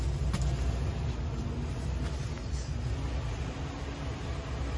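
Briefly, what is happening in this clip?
Inside a 71-932 "Nevsky" low-floor tram on the move: a steady low rumble of wheels and running gear.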